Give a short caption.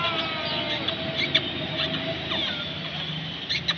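Hungry street cat meowing: two long, drawn-out meows that fall in pitch.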